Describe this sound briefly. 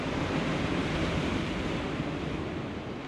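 Sea surf washing against a rocky shore.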